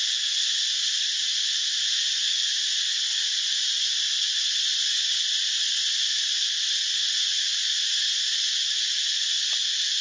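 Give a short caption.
Insects in the forest keep up a steady, unbroken, high-pitched drone.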